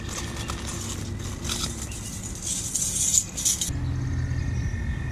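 Hands rummaging through a soft fishing tackle bag: tackle and packaging rattling and rustling, with a denser burst of rustling that stops sharply about three and a half seconds in.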